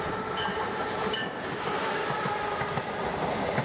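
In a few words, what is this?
train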